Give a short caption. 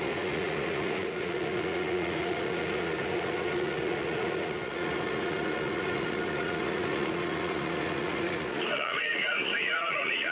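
Claas Jaguar self-propelled forage harvester running under load while chopping maize: a steady machine drone with steady tones.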